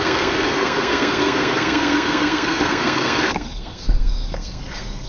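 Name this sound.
blender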